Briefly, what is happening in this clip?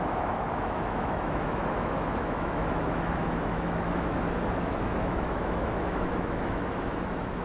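Jet airliner engines running on the airport ramp: a steady roar.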